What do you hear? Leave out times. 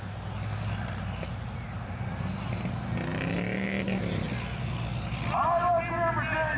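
Dodge Ram pickup truck's engine held at steady high revs while the truck churns through a mud bog, its pitch staying level.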